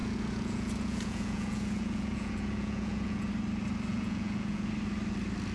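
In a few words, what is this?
ATV engine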